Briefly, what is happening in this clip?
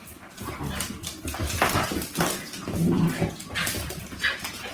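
A West Highland terrier, a Labrador puppy and a Labradoodle play-fighting, making short irregular growls and whimpers, with paws scrabbling on a wooden floor.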